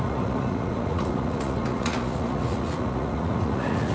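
Steady room hum from a fan or air conditioner, with a few faint clicks and rustles of hands working the plastic engine cowling and a sharper click near the end.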